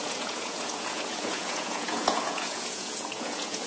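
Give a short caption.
Metal spatula stirring mutton in a metal kadhai, scraping and clinking against the pan at irregular moments, over a low sizzle of the meat frying in its masala.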